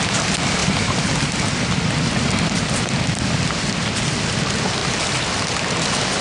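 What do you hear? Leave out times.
Steady rain falling.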